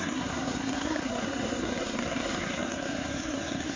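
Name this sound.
resurfacing machine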